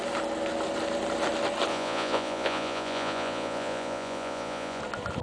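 Jeep Wrangler JK engine running at a low, steady speed as it crawls over rock, with scattered small knocks and two sharp clicks near the end.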